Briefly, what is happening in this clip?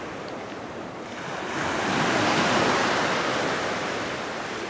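Ocean surf washing onto the shore.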